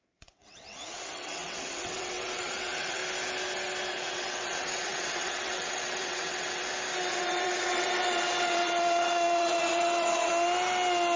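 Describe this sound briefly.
Festool OF 1010 router with a groove cutter and a dust extractor hose attached. It is switched on with a click and spins up to a steady whine over the extractor's hiss.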